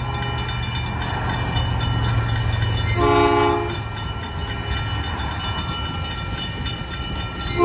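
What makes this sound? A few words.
train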